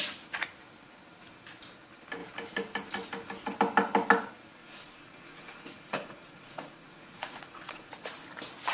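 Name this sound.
drill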